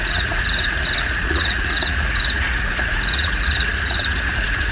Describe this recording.
Frogs chirping, Flow sound, Insects called, Traffic Sound